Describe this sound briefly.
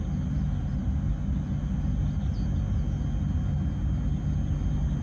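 JR Hokkaido 721-series electric multiple unit standing at the platform with its onboard equipment running: a steady low hum with a faint constant high-pitched whine.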